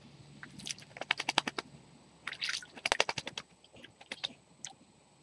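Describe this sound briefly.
Male Eurasian blackbird bathing in shallow water, beating its wings and flicking water over itself.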